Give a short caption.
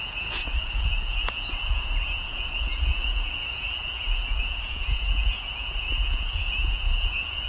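A dense chorus of spring peepers, their high peeps merging into one continuous shrill band. Irregular low rumbles come and go underneath.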